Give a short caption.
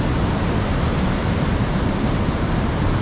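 Mountain river in spate, its swollen, fast water making a loud, steady rush that covers everything else.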